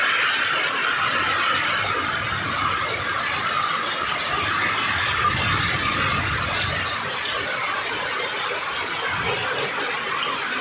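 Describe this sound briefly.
Heavy rain pouring down on trees, leaves and ground.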